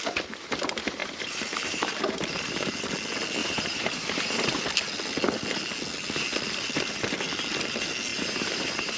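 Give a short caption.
Mountain bike ridden fast down a rough dirt trail: a steady rush of tyre and air noise with constant rattling and sharp clicking knocks from the bike over the bumps.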